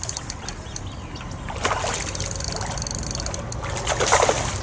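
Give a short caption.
A hooked tench splashing and thrashing at the surface while it is played on a rod, giving repeated sudden splashes.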